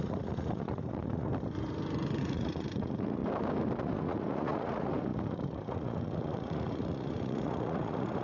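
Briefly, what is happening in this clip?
Motorcycle running steadily while being ridden along a road, heard from the rider's seat.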